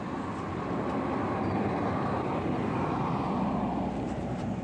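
A vehicle passing by: its engine and road noise swell to a peak about two seconds in, then fade away.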